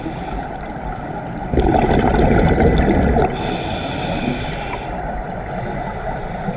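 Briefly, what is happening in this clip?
Scuba diver breathing through a regulator underwater.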